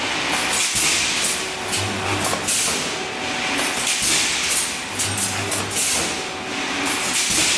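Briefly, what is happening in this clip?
Pneumatic wire mesh welding machine cycling through welds: repeated clanks and hissing air.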